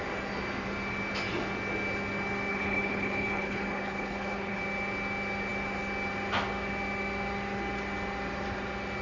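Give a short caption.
Steady cabin noise inside a Boeing 737-500.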